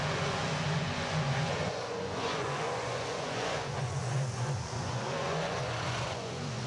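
Mud bog trucks' big engines revving hard through deep mud, the engine note rising and falling over a dense noise. A short, much louder burst of noise comes in near the end.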